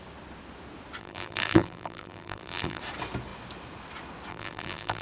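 Small knife paring fine shavings off a wooden joint spigot, trimming the high spots so it seats in an antler handle. Faint, intermittent scraping cuts, with a sharp click about one and a half seconds in.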